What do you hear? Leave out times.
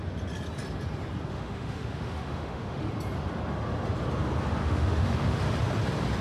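A long string of railroad tank cars rolling past, a steady rumble of steel wheels on rail with scattered clicks as the wheels cross the rail joints.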